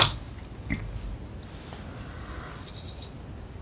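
A brief rustle and tap at the start as a small plastic spatula is put down on wax paper, then one faint click about a second in; otherwise near silence.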